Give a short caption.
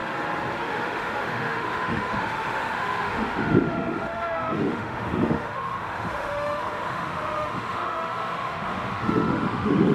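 Kubota M6040 tractor's diesel engine running under load as it hauls a loaded trailer up out of a muddy field.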